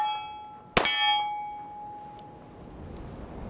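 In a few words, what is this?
pistol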